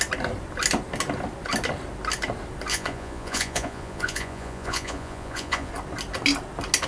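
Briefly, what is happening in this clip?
A plastic glitter shaker being tapped to empty it into a plastic bottle.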